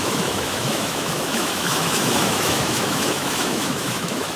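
Ocean waves and surf: a steady wash of sea noise that begins to fade out near the end.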